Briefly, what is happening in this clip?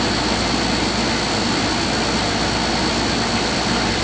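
A steady, unchanging machine-like hum and hiss with a thin high whine running through it, like a motor or engine idling.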